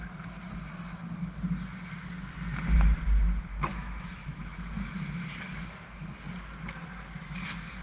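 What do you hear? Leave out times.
Indoor ice hockey rink during play: a steady low hum under skate blades scraping the ice and scattered clacks of sticks and puck.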